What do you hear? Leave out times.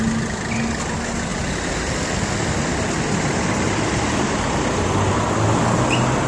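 Street traffic: motor vehicles running and passing, with engine and tyre noise.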